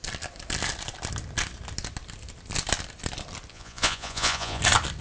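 Foil trading-card pack wrappers being torn open and crinkled in the hands: a quiet run of short rustles and tearing strokes, loudest near the end.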